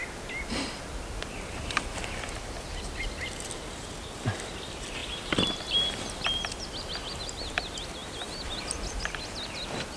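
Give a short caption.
Songbirds calling and trilling in scattered short phrases, with small clicks and rustles as cord is handled and tied to wooden stakes.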